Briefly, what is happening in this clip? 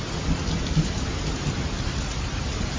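Steady rain falling: an even hiss of rain with many small drop taps and a low rumble underneath.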